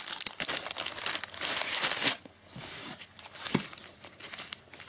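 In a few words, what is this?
plastic packaging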